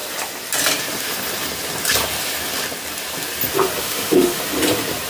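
Pakoras deep-frying in hot oil in a kadhai, a steady sizzle, with a few sharp metal clicks of a slotted spoon against the pan. A brief louder sound a little past halfway.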